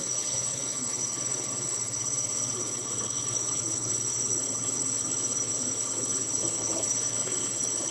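RC propeller spun by an electric motor on a thrust test rig, running steadily with a high-pitched whine over a low hum.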